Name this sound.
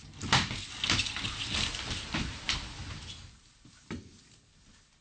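knocks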